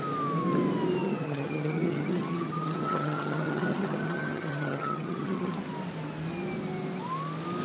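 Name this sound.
siren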